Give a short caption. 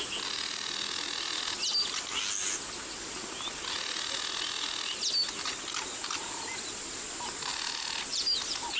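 Wild birds chirping and calling.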